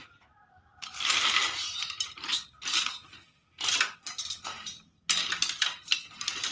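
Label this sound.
hammer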